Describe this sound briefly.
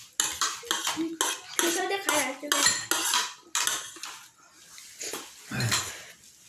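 Spoon clinking and scraping against a plate while someone eats, in many short quick strokes.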